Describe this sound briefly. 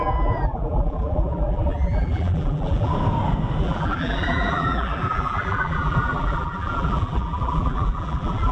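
Riders screaming on the Expedition Everest roller coaster as the train runs backward from the broken track into the dark mountain.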